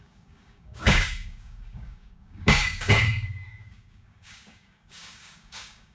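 Three loud metallic bangs as school-bus seat frames are knocked loose or dropped. The last two come close together and ring briefly after the hit, followed by softer scraping.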